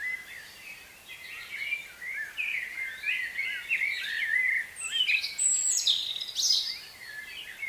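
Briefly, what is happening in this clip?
Small birds chirping and twittering, many short overlapping calls coming in bouts with brief lulls between them.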